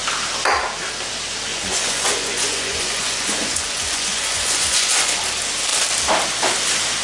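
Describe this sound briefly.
Chicken frying in hot oil, a steady sizzle throughout.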